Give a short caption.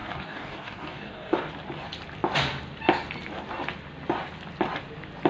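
Wooden spatula stirring a thick coconut curry in a pan.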